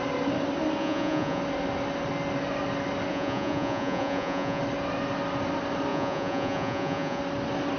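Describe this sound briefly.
Hardinge Quest GT27 CNC lathe running under power.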